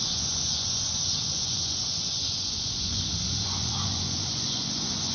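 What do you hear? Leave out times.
Insects chorusing in a steady high-pitched drone.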